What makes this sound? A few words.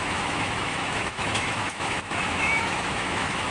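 rain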